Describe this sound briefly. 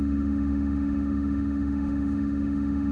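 Steady cabin drone of an Airbus A321 jet airliner climbing after takeoff: a low rumble with a strong, even hum and fainter higher tones from the engines running at climb power, unchanging throughout.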